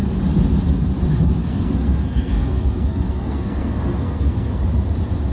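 Steady low rumble of an Alstom Citadis Spirit light rail train running at speed between stations, heard from inside the passenger car.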